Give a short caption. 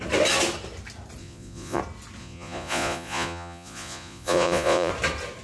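Stainless-steel dishes and pots being washed by hand.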